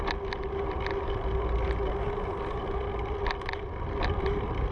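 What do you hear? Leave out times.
Wind rushing over a bike-mounted camera while the bicycle rolls along.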